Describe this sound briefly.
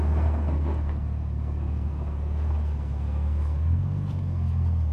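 Jeep Grand Cherokee WJ engine running under load on an off-road climb, the revs rising and falling again and again.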